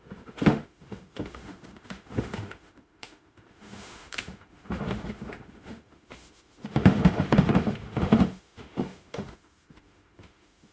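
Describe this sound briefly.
Handling noises as a radio-controlled stadium truck is unpacked from its box.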